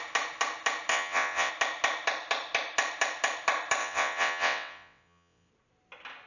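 Fast, even hammer blows on metal, about five a second with ringing between them, as a hammer works at a Pontiac 350 V8's timing cover, which is stuck on a broken bolt. The blows stop about five seconds in, and a single metal clink follows near the end.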